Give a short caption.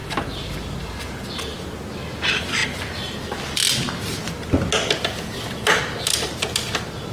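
Hand tools working on a car's alternator mounting bolt: wrench and ratchet clicking and clinking on metal as the alternator is pulled tight to tension the drive belt. Scattered single clicks.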